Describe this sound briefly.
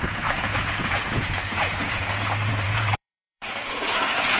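Ice cubes and liquid being stirred and sloshed in a plastic bucket.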